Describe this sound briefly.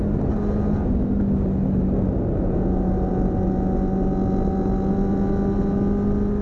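Sport motorcycle's engine running at a steady cruising speed, its pitch drifting slowly up and down, under heavy wind rumble on the rider's camera microphone.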